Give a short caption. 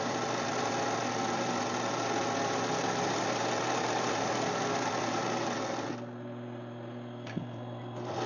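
A 20U-type industrial zig-zag sewing machine running at a steady speed, satin-stitching the edge of a fabric appliqué held in a hoop.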